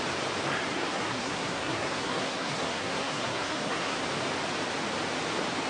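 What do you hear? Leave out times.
A waterfall rushing steadily: an even, unbroken hiss of falling and flowing water.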